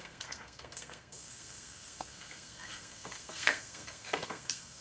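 Pressurised gasoline vapor hissing out of a hand-held torch nozzle. The hiss starts suddenly about a second in, as the gas supply is turned back on, and then holds steady. A few sharp clicks sound over it.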